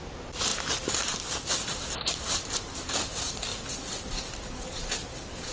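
A deer's hooves stepping through dry leaf litter: irregular crunching and rustling footsteps that start about half a second in.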